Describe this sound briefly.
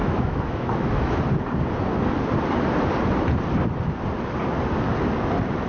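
Wind buffeting the microphone: a steady rushing noise with an irregular low flutter.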